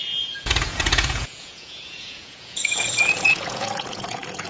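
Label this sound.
liquid pouring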